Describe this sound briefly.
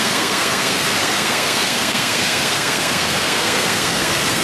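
Tropical cyclone winds and heavy rain: a loud, steady rush of wind through trees with driving rain, buffeting the microphone.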